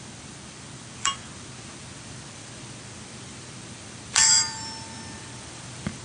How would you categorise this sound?
Sound effects > Other mechanisms, engines, machines